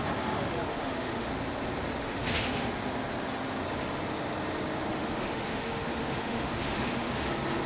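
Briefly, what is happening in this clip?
Ikarus 280 articulated bus with its Rába D10 six-cylinder diesel.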